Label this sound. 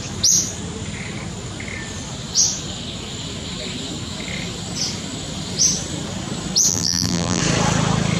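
bird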